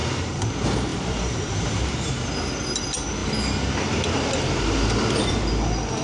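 A steady low rumble, with a few sharp light metallic clicks of the forklift's steering knuckle and king pin parts being handled.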